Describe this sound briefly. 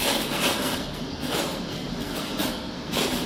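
Steady operating-room background hum with scattered clicks and handling noises from surgical instruments and drapes.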